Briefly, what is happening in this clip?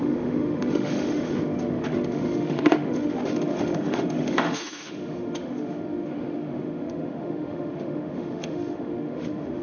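A cardboard parcel being handled and cut open: scattered scrapes, rustles and clicks over a steady hum.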